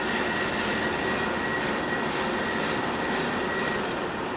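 Carriage of a 1984 TimeMaster Gurutzpe Super AT 4000/400 heavy gap-bed engine lathe running under power rapid traverse: a steady high whine over the machine's running drive. The whine stops about three and a half seconds in, and the machine runs on.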